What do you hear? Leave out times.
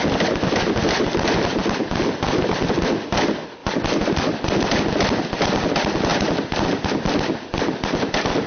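Several M16 rifles firing semi-automatic at once along a firing line, the shots overlapping into continuous dense gunfire.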